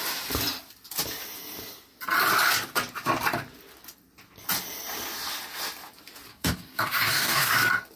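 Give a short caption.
Irregular rubbing and scraping in uneven strokes, broken by short pauses.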